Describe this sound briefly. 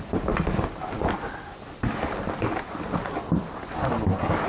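Cardboard shipping box being opened by hand: flaps pulled back and folded over.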